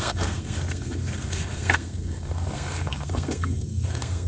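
Scattered clicks, knocks and rustles from handling a freshly landed speckled sea trout held up against the head-mounted camera, over a steady low hum.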